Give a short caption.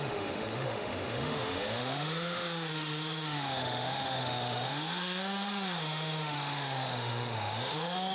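Two-stroke chainsaw running hard while cutting into a felled tree trunk.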